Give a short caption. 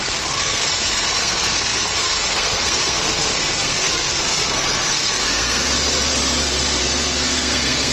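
A compact tractor's engine running under a steady, even rushing noise while an almond cart is unloaded.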